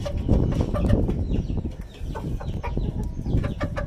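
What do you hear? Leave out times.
Chickens clucking.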